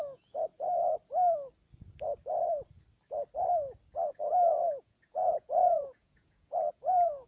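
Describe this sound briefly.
Spotted doves cooing close by.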